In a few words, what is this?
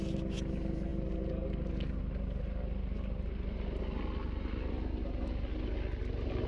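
aircraft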